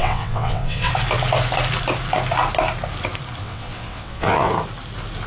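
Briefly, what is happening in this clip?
Crushed instant noodles mixed with egg are spooned and tipped into hot oil in a nonstick frying pan, with spoon clicks against the bowl and a crackling sizzle as the batter hits the oil.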